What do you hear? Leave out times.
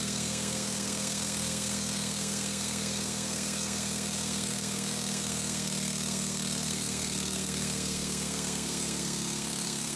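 Three-horsepower Briggs & Stratton single-cylinder engine running on nitromethane: a few short revving bursts.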